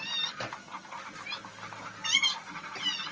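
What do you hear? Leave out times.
A spatula stirring and scraping through onion-tomato masala sautéing in a pot, with light clicks and faint sizzling; the masala is cooked down to a paste. Over it, short, high, wavering calls sound several times.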